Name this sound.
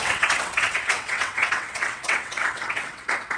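audience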